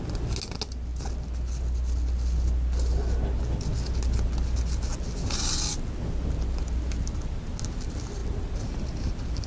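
Satin ribbon rustling and thread drawn through as a ribbon bow is hand-sewn with needle and thimble: faint scratches and small clicks, with a louder swish a little past five seconds in, over a steady low hum.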